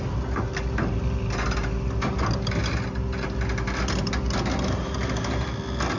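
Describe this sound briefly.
Link-Belt 470X crawler excavator's diesel engine running steadily.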